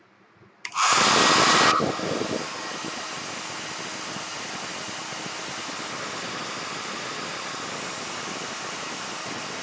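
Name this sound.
heat gun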